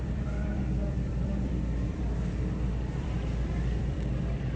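Steady low hum under a constant noisy background, with faint distant voices now and then.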